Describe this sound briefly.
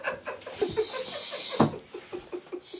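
Women giggling: runs of short, high-pitched laughs.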